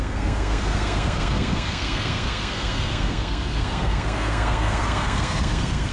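Steady road and engine noise of a car driving through town traffic. A louder rush of noise swells and fades through the middle.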